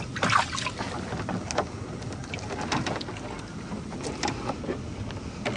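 Water splashing and dripping around a small wooden boat as wet gill net is handled, with scattered light knocks and clicks against the hull.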